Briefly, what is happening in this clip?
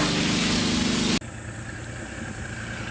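Outboard motor of a small boat running fast under way, a steady engine tone under a loud rush of wind and water.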